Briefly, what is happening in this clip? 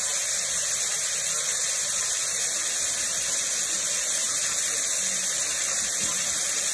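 Diced pork frying in oil in a steel wok, with a steady, even sizzling hiss.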